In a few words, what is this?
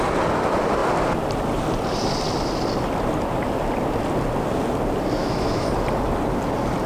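river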